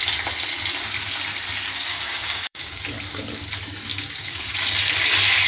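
Dried red chillies, cumin and panch phutana sizzling in hot sunflower oil in a kadai: a steady hiss that grows louder about four and a half seconds in, with a brief dropout about two and a half seconds in.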